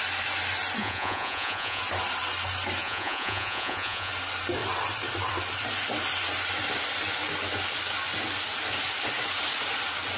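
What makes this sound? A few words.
frying pan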